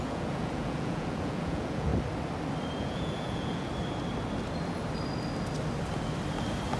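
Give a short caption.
Road traffic on a city street: a steady rush and hum of passing cars.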